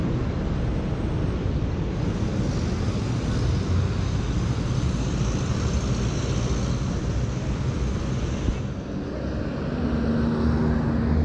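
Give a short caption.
City road traffic: cars and minibuses running and driving past at an intersection, a steady low rumble.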